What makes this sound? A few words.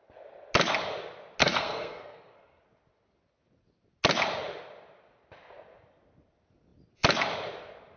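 rifle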